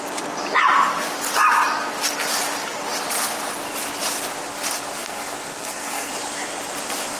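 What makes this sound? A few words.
dog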